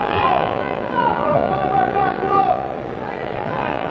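A man talking, with arena crowd noise behind.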